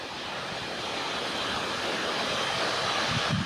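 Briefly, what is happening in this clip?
Freight train of container wagons rolling past.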